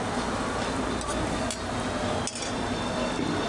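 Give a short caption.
Bread slices and an egg-and-vegetable patty frying in oil on a flat metal griddle, with a steady sizzle. A few sharp clicks of a metal spatula striking the griddle.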